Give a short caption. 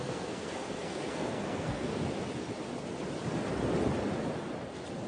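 Ocean surf.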